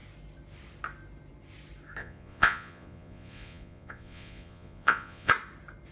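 A boiled egg tapped against the rim of a small ceramic bowl about six times to crack its shell. Each tap is a sharp click with a brief ringing ping from the bowl; the hardest comes near the middle and a quick pair falls near the end. Soft rubbing sounds of hands and shell come between the taps.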